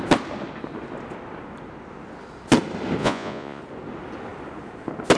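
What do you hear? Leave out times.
A 10-shot Dominator 1.4 Pro PFX574B consumer fireworks cake firing its 2-inch brocade shells one after another.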